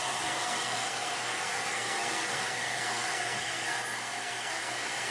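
Handheld hair dryer running steadily, blowing air to dry a dog's wet fur.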